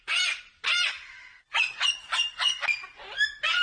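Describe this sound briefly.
A white cockatoo calling: a string of harsh, honking squawks.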